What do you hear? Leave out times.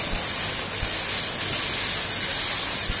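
750 W fiber laser cutting machine cutting sheet metal: a loud, steady hiss of the assist-gas jet blowing through the cutting nozzle as the head works.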